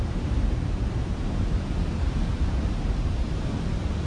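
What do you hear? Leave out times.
Steady rushing roar of Wahclella Falls pouring into its plunge pool, heavy in the low end.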